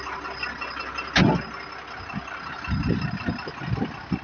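A heavy truck cab door slamming shut once, about one and a half seconds in, followed by irregular low buffeting thumps of wind and handling on the microphone.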